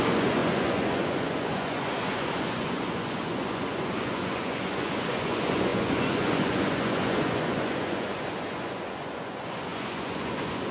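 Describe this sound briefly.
Sea waves breaking and washing over a rocky, stony shore.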